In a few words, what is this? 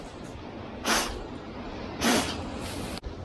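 blowing breath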